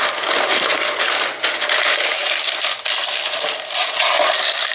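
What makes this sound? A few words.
parchment paper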